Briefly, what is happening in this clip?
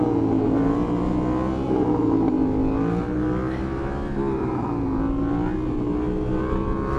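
Motorcycle engines running on a group ride, revved over and over so the pitch keeps rising and falling.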